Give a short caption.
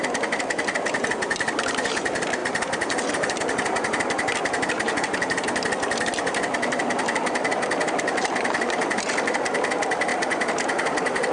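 A 1-inch scale live-steam 0-4-0 switcher and its riding car running steadily along the track: a continuous rapid rattling clatter of wheels and running gear, with a steady hiss.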